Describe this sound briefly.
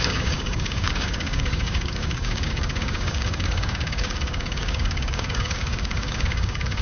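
Wind buffeting the microphone of a camera on a moving bicycle: a steady low rumble with an even hiss over it.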